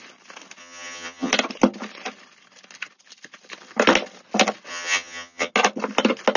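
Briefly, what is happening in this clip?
Metal chainsaw-mill parts clinking and clattering as they are handled and set down on a wooden workbench, mixed with the crinkle of bubble wrap being pulled off.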